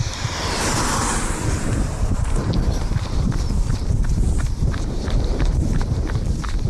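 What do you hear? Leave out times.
A runner's footfalls on an asphalt road, picked up by a camera carried on the run, with wind on the microphone.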